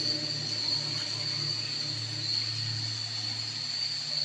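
A steady low hum and a steady high-pitched whine over a faint hiss, with no distinct events.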